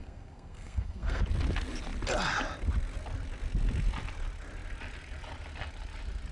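Mountain bike riding down a dirt and rock trail: the tyres roll over ground and rock while wind rumbles on the handlebar-mounted microphone. The noise surges unevenly with the terrain and is louder for a moment about two seconds in.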